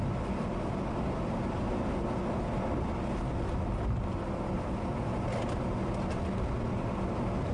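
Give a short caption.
Moving car on a highway: a steady engine drone with a low hum over constant road noise.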